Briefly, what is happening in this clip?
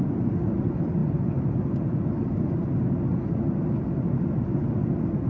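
Steady cabin noise of a Boeing 737 MAX 8 at cruise, from an economy seat: airflow over the fuselage and the drone of the CFM LEAP-1B engines, mostly low in pitch and unchanging.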